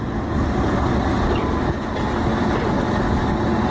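Small diesel shunting locomotive running close by, a steady low engine sound mixed with the rumble of the wagon it is coupled to moving along the track.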